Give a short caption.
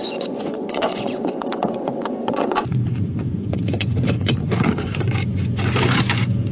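Scattered light clicks and clinks from plastic clips and fasteners being worked loose from an Infiniti G37's plastic engine undercover as the cover is pulled down.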